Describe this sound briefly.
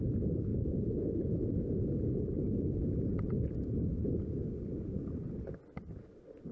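Wind rumble on the microphone of a mountain bike's helmet or handlebar camera while riding.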